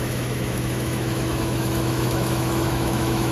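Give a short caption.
Case IH 2388 combine harvester running steadily while cutting wheat: a loud, even engine drone with a constant low hum, with the threshing machinery turning under it.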